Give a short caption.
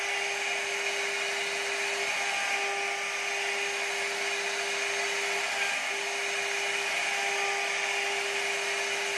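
CNC router spindle running with a steady whine while its small carving bit cuts into a wooden panel, with a constant hiss of cutting wood.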